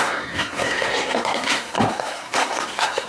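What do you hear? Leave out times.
Small cardboard blind box handled and opened by hand: a quick run of cardboard taps, scrapes and rustles.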